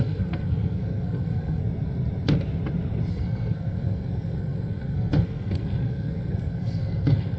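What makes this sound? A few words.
fireworks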